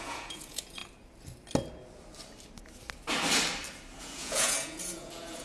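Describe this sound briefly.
Metallic clatter and scraping from a steel plate being handled, in several short bursts.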